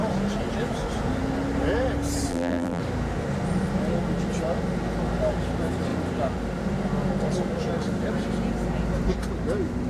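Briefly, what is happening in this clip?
Tour bus driving, heard from inside the cabin: a steady road and engine rumble, with the engine note rising and falling as it changes speed.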